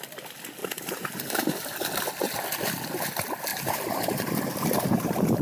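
A dog wading through shallow pond water, its legs sloshing and kicking up many small splashes. The splashing grows louder from about a second in.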